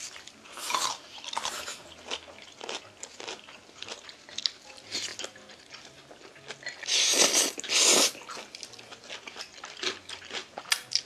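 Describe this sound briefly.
Close-up eating sounds.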